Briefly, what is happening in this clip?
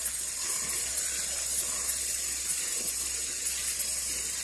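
Night chorus of frogs and tree frogs: a dense, steady high-pitched trilling.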